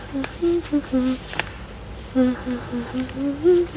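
A woman humming a short tune to herself in two phrases of short notes, with a pause of about a second between them.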